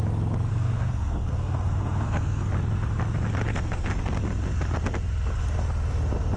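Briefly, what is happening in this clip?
Harley-Davidson Street Glide ST's Milwaukee-Eight 117 V-twin running as the motorcycle is ridden, a steady low rumble, with wind buffeting the microphone.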